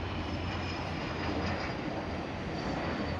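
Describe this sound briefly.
Learjet 35A business jet's twin Garrett TFE731 turbofans at takeoff power during the climb-out: a steady jet noise that grows slightly louder.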